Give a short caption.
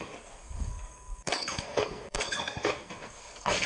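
Semi-automatic pistol firing.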